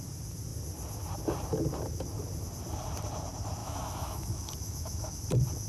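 Steady high-pitched drone of insects. About two and a half seconds in, a soft hiss lasting about a second and a half as line runs off a spinning reel during a cast, and one sharp knock near the end.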